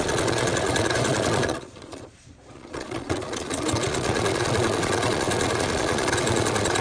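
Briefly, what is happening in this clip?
Janome computerized sewing machine stitching a zig-zag through quilt layers with a walking foot, the needle running at a steady, fast rhythm.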